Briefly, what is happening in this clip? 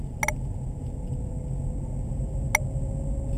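Steady low rumble of a car's engine and tyres heard from inside the cabin while driving.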